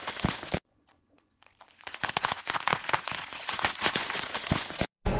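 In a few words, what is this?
toast crunching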